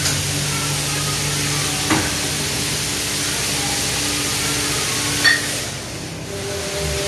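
Tomato-onion thokku sautéing in a steel frying pan, a steady sizzle with a low hum beneath it. A few short clicks come from containers being handled, the sharpest about five and a half seconds in.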